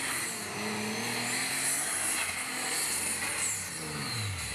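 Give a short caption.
Competition pulling tractor's engine at full power dragging the weight sled, its pitch wavering up and down under a high whine that rises and falls.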